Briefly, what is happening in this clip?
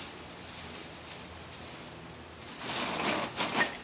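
Ice cubes clattering and crunching as they are put into plastic bags in a cooler, with the bags crinkling, in irregular bursts.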